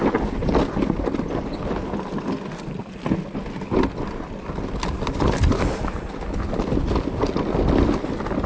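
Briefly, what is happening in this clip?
Mountain bike rolling down a rough, rocky trail: tyres crunching over stones and the bike rattling, a dense irregular string of knocks over a steady low rumble.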